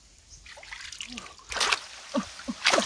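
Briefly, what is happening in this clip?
Shallow muddy stream water splashing and sloshing as hands grab for a catfish.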